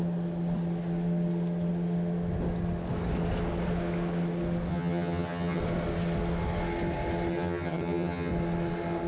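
Motorboat engine running at a steady pitch, a constant drone with wind noise on the microphone.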